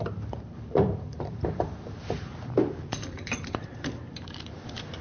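Sharp clicks and knocks of hard plastic electrical parts being handled: one loud click about a second in as the contactor snaps onto its DIN rail, then a quick run of smaller clicks as a DIN-rail circuit breaker is handled.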